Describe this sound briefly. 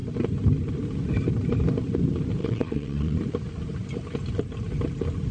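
Heavy rain drumming on a tent's fabric, heard from inside as a steady low rumble with many scattered sharp drop taps.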